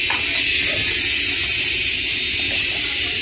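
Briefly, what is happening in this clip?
Outdoor riverside ambience.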